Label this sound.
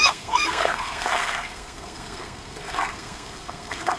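water splash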